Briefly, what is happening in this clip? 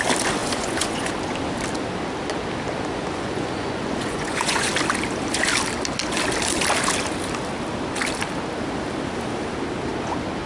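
A hooked trout thrashing and splashing at the water's surface in irregular bursts while being played on a fly rod, over a steady background hiss.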